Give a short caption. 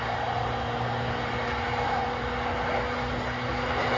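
Running noise heard inside the motor car of a JR East E233-7000 series electric train travelling between stations: a continuous rumble of wheels on the rails.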